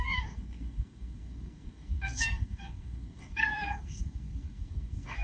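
Domestic cat meowing four times, short calls about a second and a half apart, while tussling with another cat.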